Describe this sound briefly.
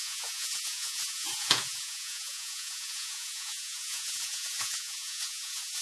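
Chicken fillets frying in oil in a nonstick pan, a steady sizzle.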